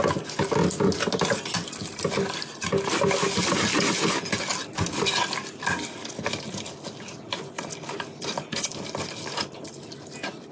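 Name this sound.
frying meat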